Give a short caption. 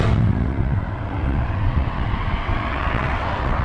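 Several vehicles passing at highway speed, one after another, each a swell of engine and tyre noise that rises and fades.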